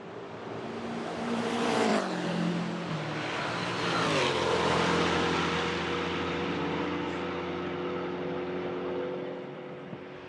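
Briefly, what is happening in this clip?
Scuderia Cameron Glickenhaus SCG 004C race car's 6.2-litre V8, developed from a GM LT4 pushrod engine, at racing speed on track.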